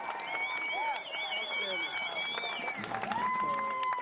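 A small audience clapping, with a long high-pitched wavering whoop over the claps and another voice calling out near the end.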